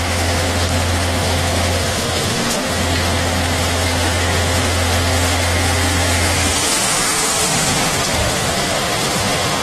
Soundscapes > Urban
Grimsby - 5am
I've always loved an audio vignette, ever since the early days of reel-to-reel. This is Grimsby, 5am, on any winter night. Enjoy. Rain, thunder, ship whistles, hooters, trains, cars, dogs, motor vehicles. compressors, and anything else you might find around a dock or port at 5am. 10 minutes +, nice clean recordings. Made from found PD samples, mixed and mastered using Cakewalk Sonar, a host of plugins, and Goldwave.
Stereo, Cityscape, Fx